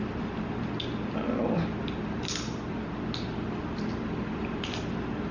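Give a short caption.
Snow crab leg shell being picked and pried apart to dig out the meat: scattered small clicks and cracks of shell.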